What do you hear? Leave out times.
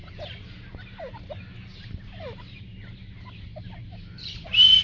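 Grey francolin calling.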